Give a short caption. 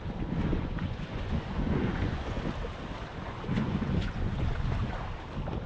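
Wind buffeting the microphone, with water washing around a kayak's hull as it is towed through very shallow water.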